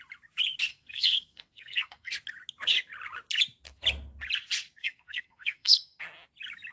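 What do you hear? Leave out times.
Pet budgerigars chirping and warbling in a quick, busy run of sharp high chirps and clicks with short gaps.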